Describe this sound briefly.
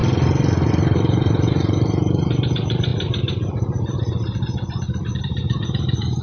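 Motorcycle engine running, its sound fading gradually as the bike moves away.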